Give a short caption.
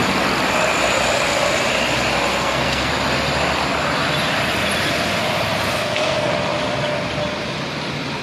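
Road traffic with trucks passing close by on a highway: engines running and tyre noise throughout.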